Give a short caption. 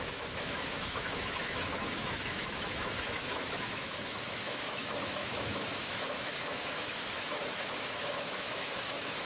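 Steady rain falling in a thunderstorm.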